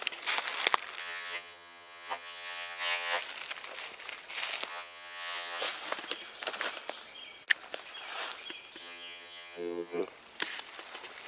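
Footsteps crunching through dry leaf litter on a forest floor, uneven as the walker moves and pauses, with a few sharp snaps and clicks among the rustling.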